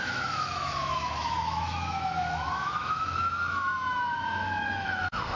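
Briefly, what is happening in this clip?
Fire truck sirens on emergency response: slow wails rising and falling, switching to a fast yelp for long stretches.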